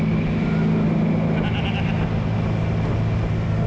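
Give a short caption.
Speedboat engine running at speed towing a ride tube, a steady low hum under a loud hiss of wind and rushing wake water.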